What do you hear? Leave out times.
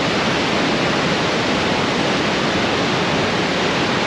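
Great Falls of the Androscoggin River.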